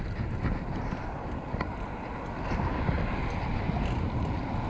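Steady wind rush over the microphone and road rumble from a fixed-gear bicycle rolling along a paved street.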